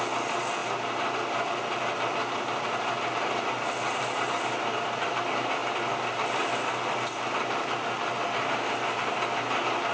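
Number 21 wire high-speed steel drill bit in a milling machine cutting a through hole in a steel AK front trunnion: a steady scraping cutting noise over the spindle's even hum.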